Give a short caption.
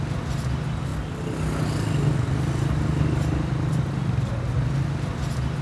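Steady hum of city traffic: car engines and tyres on busy roads.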